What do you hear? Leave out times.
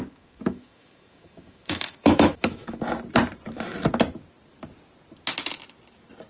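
Pliers and end-cutting nippers biting and prying at the rusty rivets of a suitcase's metal latches: bursts of sharp metallic clicks, scrapes and knocks, with short pauses between them.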